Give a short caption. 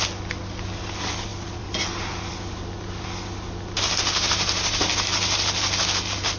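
Plastic colander of fresh rose petals shaken over a metal tray to sift out the yellow seeds: a rapid, dry rattling and rustling.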